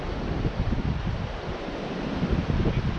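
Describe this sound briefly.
Wind buffeting the microphone in gusts over a steady rush of breaking surf.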